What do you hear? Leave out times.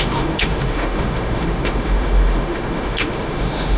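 Scattered soft clicks and taps from a person eating a hamburger.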